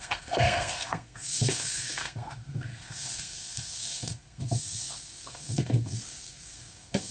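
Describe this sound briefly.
Hands moving a large sheet covered in plastic protective film and smoothing across it: irregular rustling, brushing and light taps.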